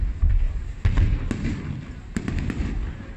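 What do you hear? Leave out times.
Fireworks display: aerial shells launching and bursting one after another, with deep booms and many sharp cracks in quick, unbroken succession.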